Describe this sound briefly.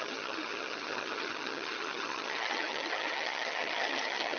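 Stream water running over rocks, a steady rushing and trickling.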